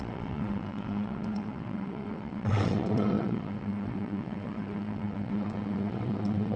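Film soundtrack played through a laptop's small speakers: a steady low drone over rumbling, with a sudden loud burst about two and a half seconds in, after which it stays louder.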